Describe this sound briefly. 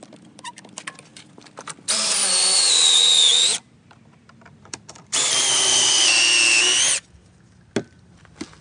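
Cordless drill with a stepped bit boring pocket holes through a pocket-hole jig into 2x4 lumber.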